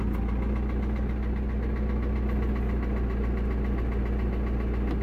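John Deere 450 engine idling steadily, with no change in speed.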